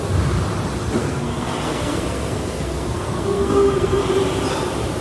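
Steady rushing gym room noise, with heavy breaths from a man under a loaded barbell during back squats swelling about every second and a half, and a brief low hum about three and a half seconds in.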